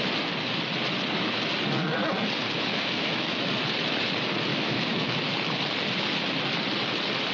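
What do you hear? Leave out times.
Forest fire burning: a steady noisy rush without a break.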